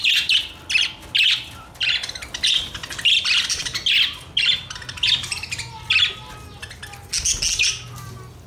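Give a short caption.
A flock of budgerigars chattering and squawking.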